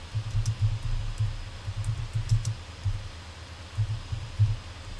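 Typing and clicking at a computer keyboard and mouse: a few sharp, light clicks scattered through, over irregular low, dull knocks.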